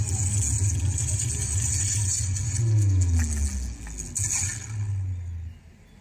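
A loud, low engine-like rumble under a steady hiss, with a slowly falling tone about two and a half seconds in; it cuts off suddenly near the end.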